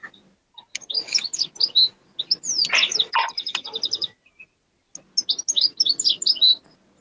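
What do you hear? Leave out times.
A bird singing.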